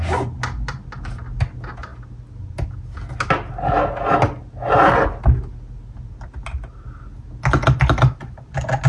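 Fast, random typing on a Melgeek Pixel mechanical keyboard fitted with Melgeek's Pixel T tactile, non-clicky switches: irregular flurries of keystrokes that thin out for a second or two past the middle.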